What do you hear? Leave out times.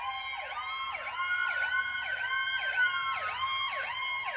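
Several emergency-vehicle sirens from police cars and a fire truck sound together.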